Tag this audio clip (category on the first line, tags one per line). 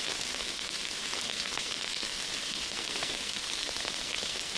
Soundscapes > Nature
natural-soundscape
phenological-recording